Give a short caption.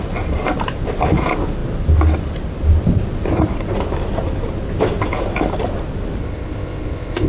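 Sporadic small clicks, taps and rustles of hands working on a floral arrangement of dry white branches and plants.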